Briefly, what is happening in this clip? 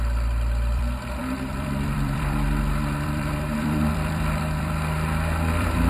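Cessna 182's piston engine and propeller heard from a camera mounted on the aircraft.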